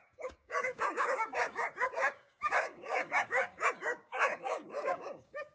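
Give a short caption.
German Shepherd puppies yapping and barking in a rapid, overlapping chorus, several at once.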